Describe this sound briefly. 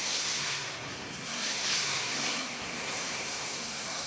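Rushing hiss of air on a high-shear mixer granulator.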